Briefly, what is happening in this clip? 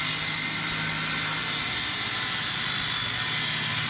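Handheld electric circular saw running and cutting lengthwise through a plywood sheet: a steady motor whine with the blade's cutting noise, held without a break.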